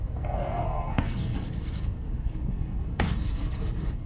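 Chalk scraping and tapping on a chalkboard as someone writes: a rough stretch of scraping in the first second, a brief high squeak, then a quick run of strokes near the end, over a steady low room hum.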